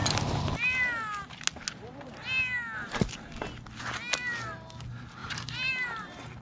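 A cat stuck high up a tree meowing repeatedly: about five meows, each falling in pitch. A few sharp clicks come in between.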